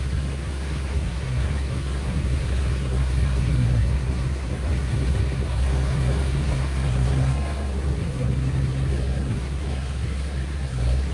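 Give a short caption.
Komatsu D20P bulldozer's diesel engine running.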